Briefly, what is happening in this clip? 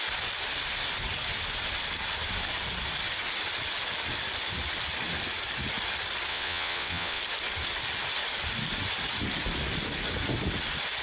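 Steady hiss of a car driving through rain on a wet road, the rain and the tyres' spray heard from inside the car by its side window.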